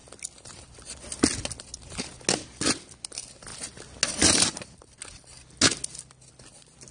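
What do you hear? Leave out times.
Sneaker soles scuffing and stamping on gritty paving stones, with a helmet shell knocked and scraped underfoot. An irregular run of crunches, scrapes and sharp knocks.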